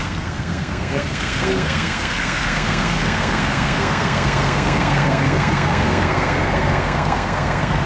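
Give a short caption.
City buses in traffic on a wet road: a steady low engine hum.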